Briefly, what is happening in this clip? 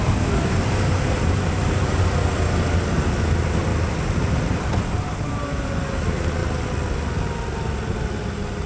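Yamaha Ténéré 700's parallel-twin engine running through an Akrapovič exhaust, ridden at steady speed.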